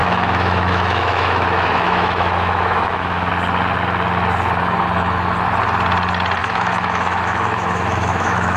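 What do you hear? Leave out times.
Small two-bladed mustering helicopter flying low over the trees.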